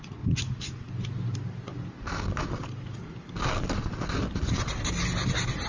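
Utility knife blade scraping and slicing through thin cardboard in short strokes, a few faint clicks at first, then denser and louder scraping from about halfway; near the end a marker tip rubs over the card.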